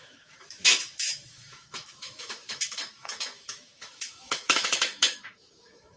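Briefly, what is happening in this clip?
A quick run of sharp clicks and knocks, like a clatter, that comes and goes.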